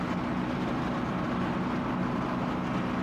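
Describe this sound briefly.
Wood chipper's engine running steadily.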